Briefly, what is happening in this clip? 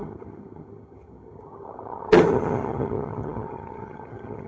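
Aerial fireworks shells bursting.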